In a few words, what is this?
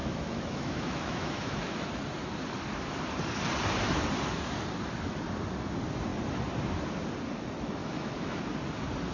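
surf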